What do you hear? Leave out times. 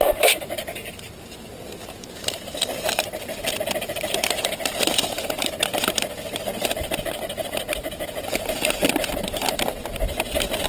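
Paper rustling and crinkling as a folded summit register sheet is handled and unfolded.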